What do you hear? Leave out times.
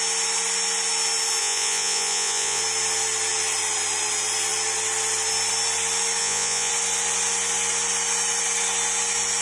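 Electric motor running a green polishing wheel at a steady speed, a constant whine with a high hiss, as a steel screwdriver shaft is polished against the wheel.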